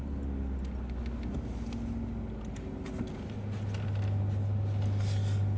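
A vehicle engine idling with a steady low hum; about three and a half seconds in its pitch steps up and it gets louder. Light clicks and rustles sound over it.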